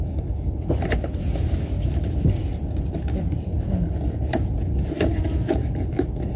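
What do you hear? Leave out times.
A cardboard phone-stand box handled and opened by hand: scraping and crackling of the packaging with several sharp clicks, over the steady low rumble of a train carriage.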